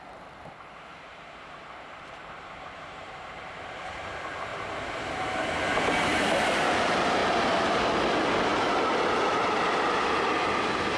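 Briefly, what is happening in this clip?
Freight train of tank wagons passing close.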